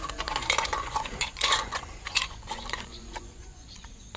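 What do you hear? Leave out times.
Miniature toy kitchen pots and utensils clinking and clattering as they are handled, in scattered bursts.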